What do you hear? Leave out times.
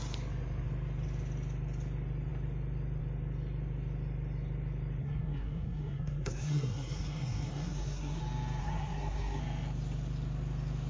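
Power-folding door mirror motors of a Volvo V40 whining, heard from inside the cabin.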